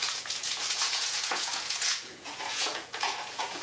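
Packaging being handled: a motherboard's anti-static bag crinkling and cardboard boxes being moved about on a table, with a quick series of rustles and light knocks.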